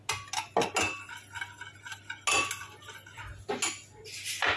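A spoon and spice containers clinking and tapping against a bowl while spices are added to a sauce: about six short knocks and clinks, a few ringing briefly.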